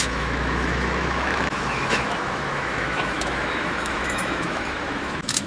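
Steady outdoor town noise of distant traffic, with a few sharp clicks: one just after the start, one about two seconds in and one near the end.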